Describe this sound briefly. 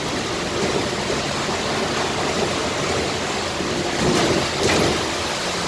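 Cabin noise of an Alexander Dennis Enviro400H hybrid double-decker bus on the move: steady running hum and road rumble.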